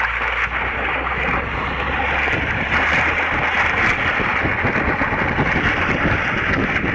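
Steady rushing noise of a car moving slowly with its window open, with wind buffeting the microphone from about two seconds in.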